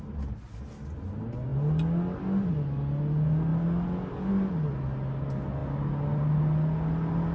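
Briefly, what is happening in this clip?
A 2020 Mercedes CLA 200's 1.3-litre turbocharged four-cylinder accelerating hard from a standstill.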